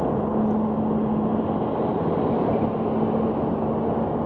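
Road and wind noise inside the cabin of a 2018 Subaru WRX at about 55 mph. A steady low hum runs through most of it.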